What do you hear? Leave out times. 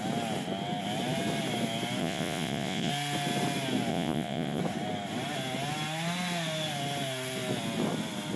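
Gas chainsaw running under load as it cuts into an oak trunk, its engine pitch repeatedly dipping and rising as the chain bites.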